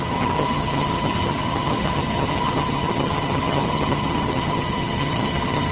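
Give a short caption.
Cabin noise of a UH-60 Black Hawk helicopter in level flight: a steady rushing drone with an even high-pitched whine over it.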